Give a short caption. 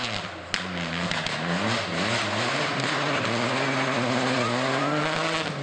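Rally car engine revving hard on a gravel stage as it approaches and passes, its pitch climbing and dropping repeatedly with the gear changes and throttle lifts, over the hiss of tyres on loose gravel.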